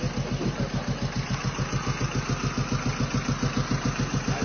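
Truck engine idling with a steady low throb of about eight beats a second.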